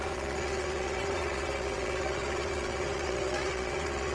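Engine of a small wooden boat running steadily under way, holding one constant pitch.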